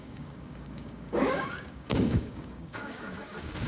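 Car doors shut, the sharpest slam about two seconds in, then the car's engine starts and runs.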